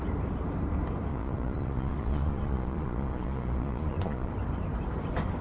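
Steady low rumble of distant road traffic, with a couple of faint ticks late on.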